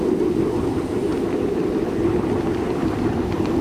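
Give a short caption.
Ridable live-steam miniature locomotive running along its track: a steady rush of escaping steam with scattered clicks of the wheels on the rails.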